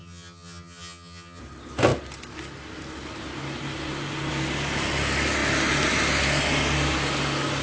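A motor vehicle's engine running close by, growing louder over several seconds and then holding steady. A single sharp knock comes about one and a half seconds in.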